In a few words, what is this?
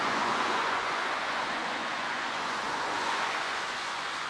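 jet engine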